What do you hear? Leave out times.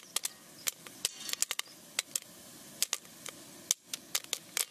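Popcorn kernels popping on a hot metal kettle.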